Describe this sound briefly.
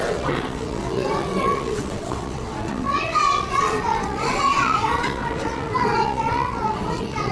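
Children's voices chattering and calling out over one another, a crowd of young visitors talking with no single clear voice.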